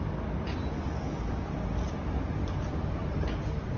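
Steady low rumble of outdoor street background noise, with a few faint clicks.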